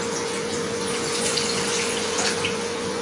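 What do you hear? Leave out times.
Drinking water poured from a glass into a blender jug over ice and chopped fruit: a faint trickle and splashing, with a steady low hum underneath.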